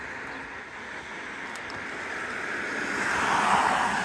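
A car passing close on the street, its tyre and road noise swelling to a peak near the end.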